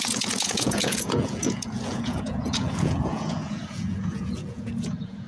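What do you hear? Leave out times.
A car door being opened.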